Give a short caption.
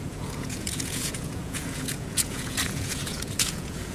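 Hands handling leaves, a knife and raw skinned bat carcasses: soft rustling with a few sharp clicks, over a steady outdoor background.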